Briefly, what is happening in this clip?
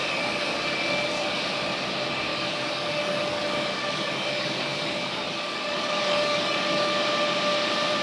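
Jet airliner engines running.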